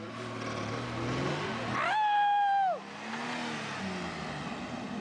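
Pickup truck engine revving as it pushes through mud and grass, the engine note climbing slowly. About two seconds in, a loud whoop from a person rises, holds for about a second, then drops away.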